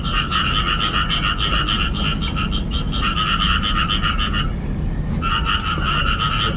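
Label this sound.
animal calls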